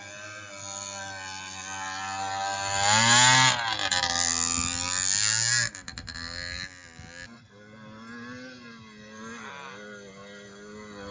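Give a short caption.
Small 50 cc motorcycle engines revving as riders pass close through mud, their pitch sweeping up and down.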